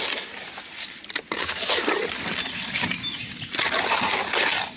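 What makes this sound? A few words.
concrete mixing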